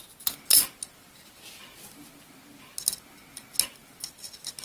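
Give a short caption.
Small metal clicks and taps as the steel parts of a miniature Circassian miquelet flintlock are fitted together by hand.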